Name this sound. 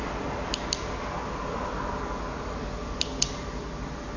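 push button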